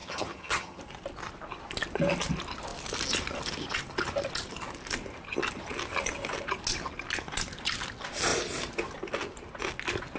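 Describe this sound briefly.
Two people biting and chewing crispy fried pork (chicharon bulaklak and bagnet), with many sharp, irregular crunches.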